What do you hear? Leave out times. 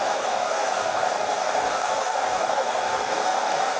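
An MCI D4500 coach's Detroit Diesel Series 60 engine running with a steady drone, heard from inside the bus. The recording is processed to cancel passengers' talk, so it sounds odd.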